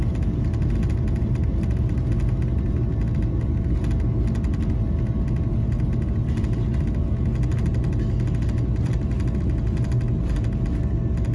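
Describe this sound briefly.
Boeing 737-800's CFM56-7B jet engines at takeoff thrust during the takeoff roll, heard inside the cabin over the wing.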